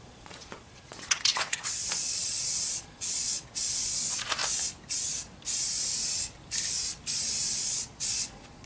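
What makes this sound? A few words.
spray paint can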